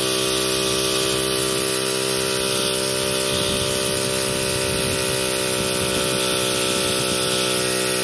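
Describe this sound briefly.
VéloSoleX moped's small two-stroke single-cylinder engine running steadily at cruising speed.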